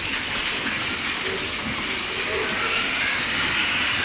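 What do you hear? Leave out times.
A pen of pigs eating side by side at a feed trough: a steady, continuous din of chomping and jostling.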